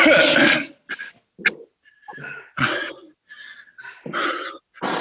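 A person out of breath just after a hard workout: a loud heavy exhale at the start, then a string of short, irregular breaths about a second apart while they recover.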